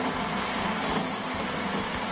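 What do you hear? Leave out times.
Small electric coffee huller's motor running with a steady hum and whirr.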